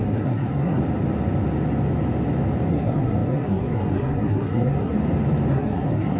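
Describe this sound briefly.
Steady cabin noise of a jet airliner in flight: engine and airflow sound heard from inside the cabin, deep and unchanging, with a faint steady whine above it.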